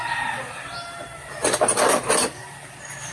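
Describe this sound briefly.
Chickens clucking and crowing in the background, with two clusters of short, sharp knocks.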